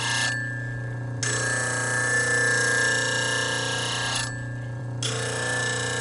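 A 1-inch skew chisel being ground on a Rikon bench grinder: the motor's steady hum under the hiss of steel on the spinning wheel. The grinding stops twice, each time for just under a second, as the tool is lifted off, giving three passes.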